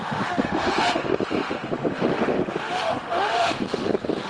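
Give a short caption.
Two-stroke engine of a 2009 Arctic Cat M1000 snowmobile revving hard as it climbs through deep powder, its pitch sweeping up and down again and again with the throttle.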